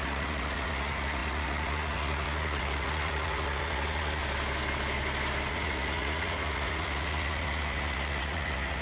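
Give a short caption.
Heavy diesel truck engine idling steadily, a low even rumble.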